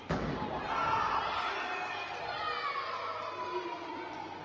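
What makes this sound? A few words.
ring mat slap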